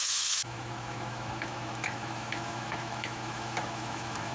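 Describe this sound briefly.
Wooden spoon tapping a steel frying pan.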